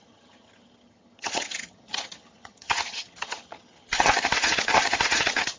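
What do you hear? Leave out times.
A handmade clay figure cracking and crunching as hands squeeze and crush it. The crackling comes in short bursts.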